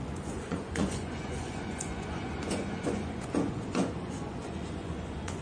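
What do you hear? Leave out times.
Silicone spatula stirring thick caramel in a nonstick pan: irregular scrapes and a few sharp clicks against the pan, over a steady low hum.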